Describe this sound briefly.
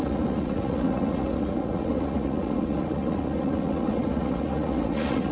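Passenger train running at speed, heard from an open coach doorway: a steady deep rumble of wheels and rushing air.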